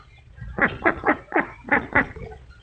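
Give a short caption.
Domestic ducks quacking repeatedly in short, quick runs while feeding on grain.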